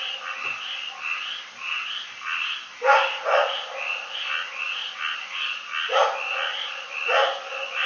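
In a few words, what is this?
dog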